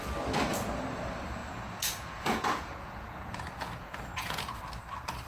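Sharp plastic clicks and knocks as a Ford positive battery terminal assembly and its red plastic cover are handled and fitted at the battery. The clicks come one under half a second in, two or three close together around one and a half to two and a half seconds in, and one more near the end.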